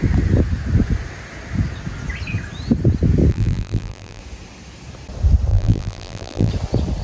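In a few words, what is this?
wind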